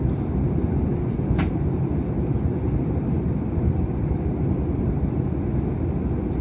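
Airbus A319 cabin noise during descent: a steady low rumble of the jet engines and airflow, with a single brief click about one and a half seconds in.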